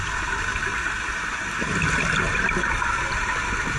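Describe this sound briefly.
Scuba diver breathing through a regulator underwater over steady underwater noise.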